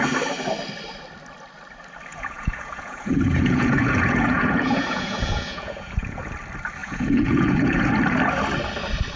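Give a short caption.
A scuba diver breathing through a regulator underwater.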